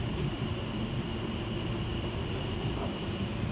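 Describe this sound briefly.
New York City subway train running through a tunnel: a steady rumble of wheels on rail.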